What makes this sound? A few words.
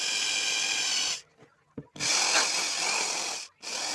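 electric drill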